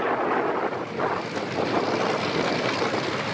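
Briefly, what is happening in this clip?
Supercharged nitromethane V8 engines of top fuel dragsters running at the starting line, a loud steady racket with wind on the microphone.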